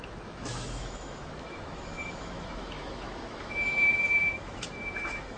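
A large truck's engine rumbling in street traffic, with a short hiss of its air brakes about half a second in. A thin high-pitched squeal sounds in the second half.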